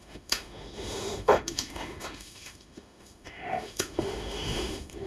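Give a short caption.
Two people eating by hand: chewing, biting and lip-smacking, with irregular wet clicks.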